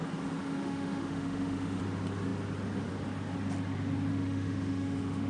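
Aircraft ground power cart's engine running steadily, a constant drone at an unchanging pitch that grows slightly stronger about a second in.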